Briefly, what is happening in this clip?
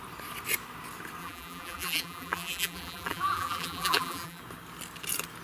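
A small knife whittling a wooden stick into a spoon.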